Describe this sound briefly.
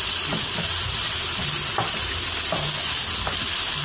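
Diced carrot, onion and celery sizzling in olive oil in a nonstick frying pan while being stirred with a wooden spoon, with scattered knocks of the spoon against the cookware.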